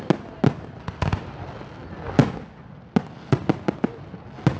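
Aerial firework shells bursting overhead: a rapid, irregular string of sharp bangs, some coming in quick runs of three or four.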